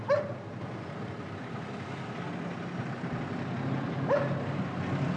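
A dog barking twice, single short barks about four seconds apart, over steady low street ambience.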